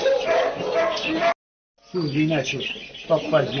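Dog barking mixed with men's voices; about one and a half seconds in, all sound drops out for half a second, then the voices come back.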